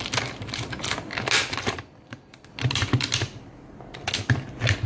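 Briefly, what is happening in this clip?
Small, quick plastic clicks, taps and rattles as a hard plastic toy capsule is handled and its parts are fitted together.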